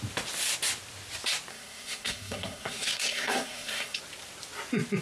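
A man's short puffs of breath as he blows on a freshly burnt hand, then near the end a quick run of short pained vocal yelps.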